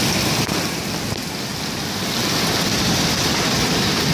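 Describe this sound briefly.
Heavy rain pouring onto wet paving and a lawn, a steady hiss of downpour.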